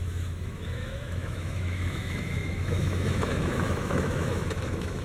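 36-volt electric EZ-GO golf cart driving across grass, a steady low rumble with a faint rising whine about half a second in.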